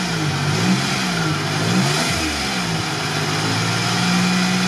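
Toyota 4Runner engine revved up and down three times, then held at steady high revs, just after restarting from being drowned in water.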